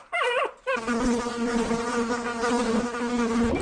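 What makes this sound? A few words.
fly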